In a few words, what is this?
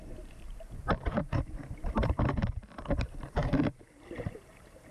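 water splashing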